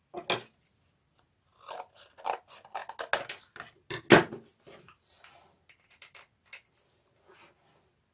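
Paper and cardboard being handled on a tabletop: a run of crackling rustles and light knocks, the loudest about four seconds in.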